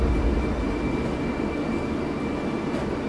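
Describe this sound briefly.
Double-decker bus running on the road, heard from the upper deck as a steady low rumble with a few low thumps.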